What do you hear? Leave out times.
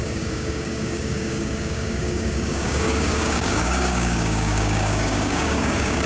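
Diesel engines of heavy construction machinery running steadily.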